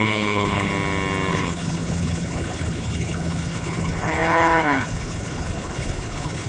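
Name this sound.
cow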